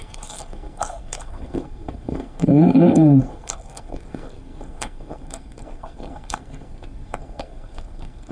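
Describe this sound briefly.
Close-up chewing and crunching of crispy, extra-well-done French fries: many short crisp crunches scattered throughout.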